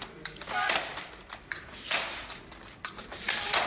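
Telesteps Prime aluminium telescopic ladder being pulled out section by section, with a series of sharp metallic clicks as each section locks into place, several close together near the end.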